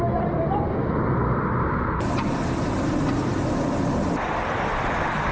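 Water gushing and spraying through breach holes into a flooding ship damage-control training compartment: a steady, loud rushing noise, with the crew's voices faintly heard over it.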